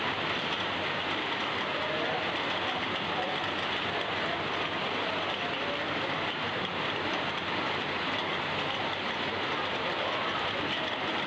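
Heavy rain falling steadily and pouring off the edge of a corrugated metal roof in streams: a dense, even hiss of water with no breaks.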